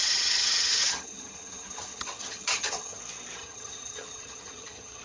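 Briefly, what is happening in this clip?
Wurlitzer 1400 jukebox's Simplex record-changing mechanism cycling after a selection.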